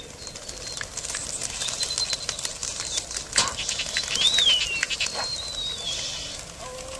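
Pigeon wings flapping in a quick patter of claps, with thin, high whistle-like calls over it.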